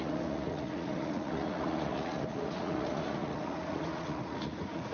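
Steady machine hum with a constant drone at several fixed pitches, under faint background chatter.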